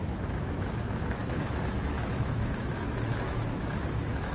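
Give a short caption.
Steady low rumble of wheeled suitcases rolling along the hard floor of an airport walkway.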